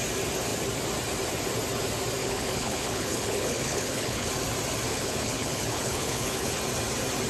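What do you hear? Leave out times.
EVA spiral hose extrusion line running: a steady mechanical hum and hiss with a faint constant whine, the hiss swelling a few times.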